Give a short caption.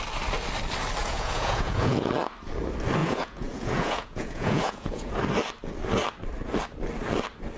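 Soft freezer frost being scraped up with a spoon and crunched and chewed, close to a clip-on microphone.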